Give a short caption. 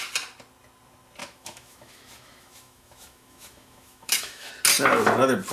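Screwdriver and small screws clicking and clinking against a tuner's sheet-metal chassis as its grounding screws are driven back in: scattered, irregular light metallic taps and clicks.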